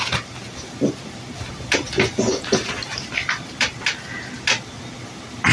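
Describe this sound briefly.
Small fluffy puppy breathing hard as it plays with a plush toy.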